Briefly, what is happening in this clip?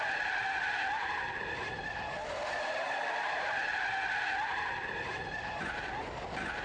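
Car tyres squealing in a long skid over engine noise. The squeal wavers in pitch and goes on without a break.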